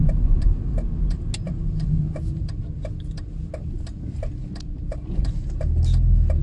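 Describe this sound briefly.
BMW E36's engine running at steady low revs.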